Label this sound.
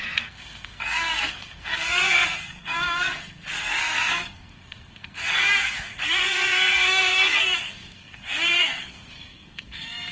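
toy excavator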